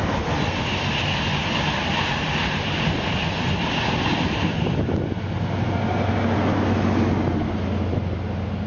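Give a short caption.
Grand Central High Speed Train (Class 43 diesel power car with Mark 3 coaches) passing along the platform: a steady diesel drone with wheels running over the rails.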